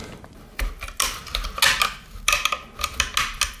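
Hard plastic and metal monitor-stand parts and a screwdriver being handled on a wooden desk, giving about seven irregular light clicks and knocks.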